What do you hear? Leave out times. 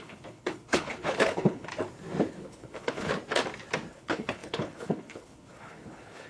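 Wooden lantern parts knocking and clicking together as the glued sides and corner posts are fitted and pressed into line by hand: irregular light taps, some in quick clusters.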